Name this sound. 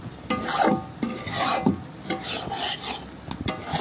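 stirring food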